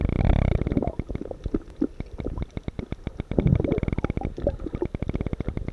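Underwater sound on a submerged camera in the sea: a low, muffled rumble of moving water with dense crackling clicks, and bubbling gurgles about half a second and about four seconds in.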